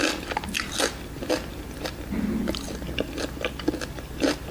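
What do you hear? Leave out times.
Close-miked biting and chewing of crunchy cheddar-crusted fried chicken drumsticks: many short crisp crunches, one after another.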